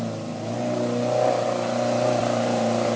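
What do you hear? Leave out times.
Suzuki SJ-series 4x4's engine revving under load as it pulls up a steep dirt bank.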